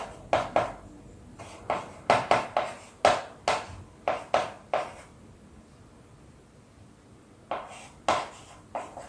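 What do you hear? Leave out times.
Chalk writing on a small blackboard: faint, short scratching strokes and taps in bursts.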